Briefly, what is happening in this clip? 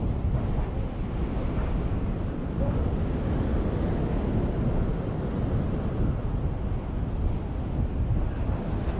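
Ocean surf washing onto a beach, a steady rushing, with wind buffeting the microphone.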